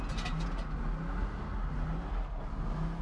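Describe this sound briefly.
1995 Ford Mustang GT's 5.0 V8, through a louder-than-stock exhaust, heard from inside the cabin revving up and down while doing donuts to warm the tires.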